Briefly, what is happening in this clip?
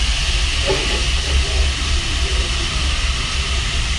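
Pork pieces sizzling steadily in hot oil in a pan as they are browned.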